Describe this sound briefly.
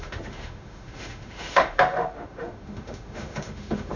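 Gloved hands working on a yacht toilet's plastic holding tank and its fittings inside a cabinet: a string of knocks and clatters.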